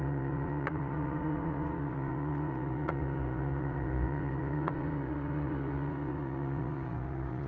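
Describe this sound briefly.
Motor of a small wooden boat running steadily under way: one continuous low drone whose pitch wavers slightly, dipping and recovering near the three-quarter mark. Brief sharp knocks and cracks come and go over it.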